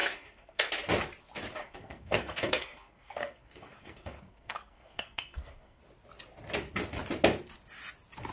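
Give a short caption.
A dog moving about inside a wire crate: an irregular run of sharp clicks and knocks from its paws and claws on the crate floor, with a few denser clusters of knocks and soft shuffling on the blanket.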